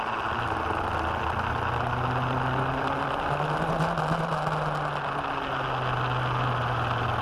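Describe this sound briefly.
Go-kart engine heard from on board, running at high revs with the pitch rising and dipping.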